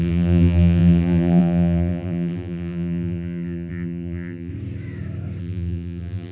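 A low, steady engine hum, louder for about the first two seconds and then settling to a quieter drone.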